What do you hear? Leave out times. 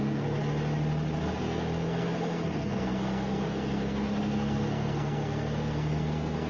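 Interior sound of a LiAZ-6213.20 articulated city bus under way: its diesel engine and drivetrain run steadily, the pitch stepping down or up several times as the bus changes speed, with a faint high whine above.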